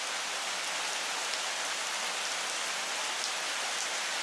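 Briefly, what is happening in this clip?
Steady rain falling on the leaves of a fruiting longan tree: an even hiss with scattered sharper drop ticks.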